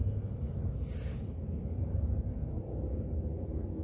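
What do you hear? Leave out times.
A steady low rumble.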